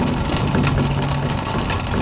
Galena St, Prairie Du Sac, WI, USA - Snowmelt
Water from melting snow running down an aluminum downspout in early December. Recorded with a Tascam DR-40 Linear PCM Recorder.
2 December 2018